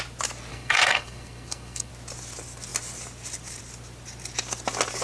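Clear plastic packaging crinkling as a small battery cell meter is handled, with two short, louder rustles in the first second. Faint clicks follow, and paper starts rustling near the end as a folded instruction sheet is pulled out.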